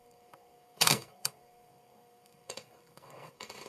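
Olympus OM-1 35 mm SLR's shutter firing about a second in: a loud mechanical clack, then a lighter click a moment later. Near the end the film advance lever is wound, a few soft clicks and then a short ratcheting run.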